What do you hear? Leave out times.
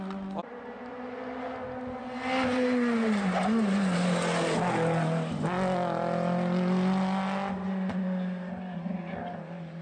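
Rally cars being driven flat out on a tarmac stage, one after another, their engines revving high with the pitch rising and falling through gear changes and braking.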